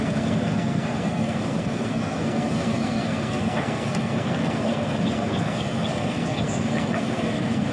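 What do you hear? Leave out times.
Boat engines running at low speed, a steady low drone from a sailboat motoring through a harbour channel and from idling jet skis.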